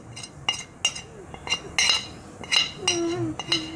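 Metal spoon clinking and scraping against a ceramic plate as spice powders are tapped off it into a steel bowl: about a dozen sharp, irregular clinks, each with a short ring.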